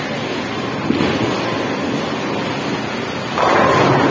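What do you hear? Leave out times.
Bowling alley din: a steady rumble of bowling balls rolling on the lanes and of the pinsetter machinery.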